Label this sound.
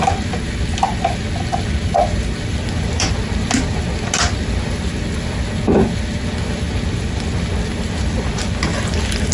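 frying food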